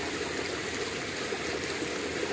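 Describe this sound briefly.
Shallow creek water running steadily, an even low rush with no splashes standing out.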